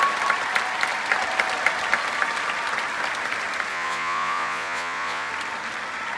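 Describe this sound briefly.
Concert-hall audience applauding, the clapping slowly dying down.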